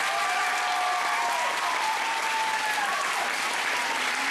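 Crowd clapping and cheering, with children's high, drawn-out screams held over it for a second or more at a time.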